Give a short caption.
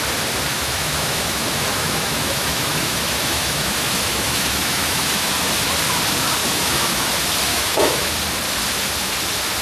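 Steady rush of falling water, like a pool waterfall.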